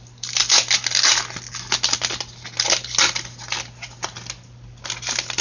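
Pokémon TCG Guardians Rising booster pack being torn open, its foil wrapper ripping and crinkling in a run of irregular sharp crackles, loudest about half a second in and again about three seconds in.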